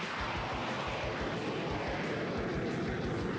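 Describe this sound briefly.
Military jet engine noise, loud and steady, with a crackling rumble.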